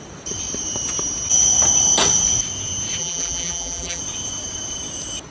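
A steady high-pitched drone of forest insects that cuts off suddenly near the end. A few faint clicks run through it, with one sharper knock about one and a half seconds in.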